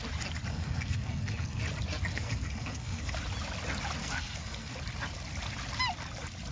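Water birds calling by a lake: scattered faint chirps and small splashing sounds over a steady low rumble. There is one short pitched call near the start and a louder, clearer call near the end.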